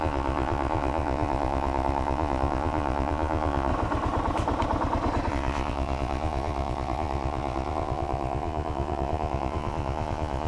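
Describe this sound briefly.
1999 Kawasaki KLR650's single-cylinder four-stroke engine idling as it warms up after a cold start on choke.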